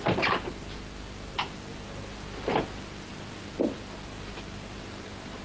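A few scattered knocks and thumps: a quick cluster just after the start, then three single knocks about a second apart.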